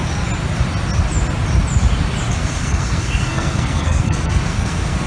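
Outdoor background: a steady low rumble with a few faint bird chirps over it.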